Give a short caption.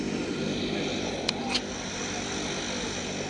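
Propeller aircraft engines running steadily.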